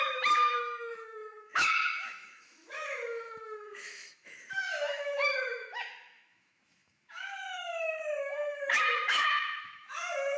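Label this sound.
dog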